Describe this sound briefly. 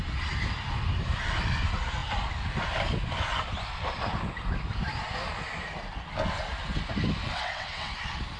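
Electric RC buggies racing around a dirt off-road track, a faint motor and tyre noise heard under a steady low rumble.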